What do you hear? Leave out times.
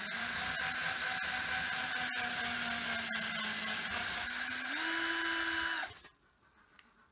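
Cordless drill-driver drilling a small hole: a few light clicks of handling, two brief starts of the motor.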